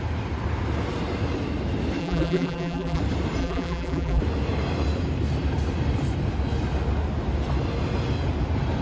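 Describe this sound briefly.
Double-stack intermodal freight train passing steadily over a grade crossing: the loud, continuous running noise of its loaded container well cars rolling by, heaviest in the low end.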